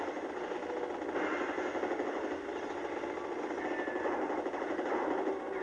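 Action-film soundtrack of continuous rapid automatic gunfire with explosion noise. It is played through a television speaker, so it sounds thin, with almost no bass.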